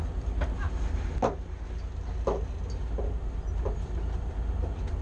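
Steady low rumble aboard a party fishing boat, with a few short knocks and clatters at intervals of about a second.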